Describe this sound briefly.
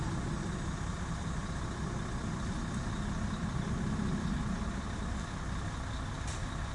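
Heavy work truck's diesel engine running steadily.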